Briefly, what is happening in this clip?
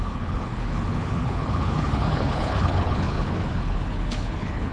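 Road traffic on a city street.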